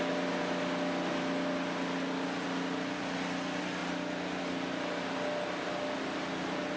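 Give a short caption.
Taiwan Railways Chu Kuang Express train pulling out slowly behind an R100 diesel locomotive: a steady, even-pitched diesel engine drone over the rolling noise of wheels on rail as the carriages pass close by.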